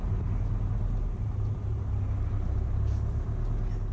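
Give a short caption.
Scania R500 V8 diesel with open, straight-through exhaust pipes running at low speed, a steady deep rumble.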